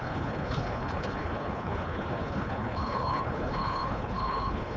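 A vehicle's reversing alarm beeps four times at an even pace, starting a little past halfway, over steady idling-vehicle noise.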